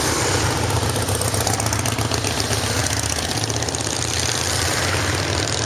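A line of cruiser and touring motorcycles riding slowly past one after another, their engines running at low speed with a steady, pulsing rumble.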